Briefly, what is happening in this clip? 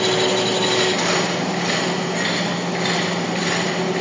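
Large engine lathe running with a heavy flanged workpiece turning in the chuck.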